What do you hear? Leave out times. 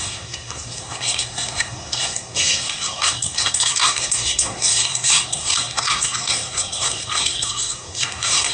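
Scattered light clicks and taps from hand work with kitchen things.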